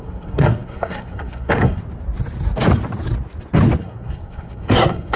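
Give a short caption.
Trash and debris being tossed into a pickup truck bed.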